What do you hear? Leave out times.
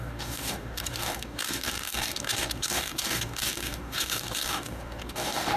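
Palette knife scraping and smearing thick oil paint across a plastic-covered palette in irregular strokes.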